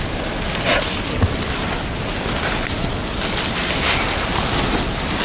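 Grasshoppers chirring in a steady, high-pitched chorus, with a single sharp click about two and a half seconds in.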